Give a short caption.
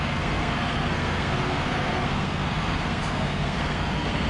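Wood-Mizer LT35 portable bandsaw mill running steadily.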